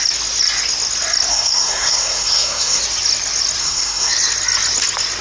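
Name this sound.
insects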